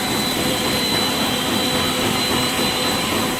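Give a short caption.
Fried wheat wavy-chip extrusion line running: a steady mechanical hiss and hum of the extruder and conveyor drives, with a constant high-pitched whine over it.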